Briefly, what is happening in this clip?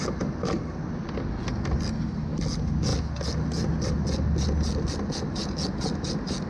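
Hand ratchet with a 10 mm socket clicking in runs of quick, even clicks as bolts are backed out of the underside of the front end, over a steady low background rumble.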